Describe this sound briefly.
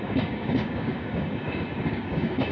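LHB passenger coaches of an express train rolling past at speed, their wheels beating a steady clickety-clack over the rail joints.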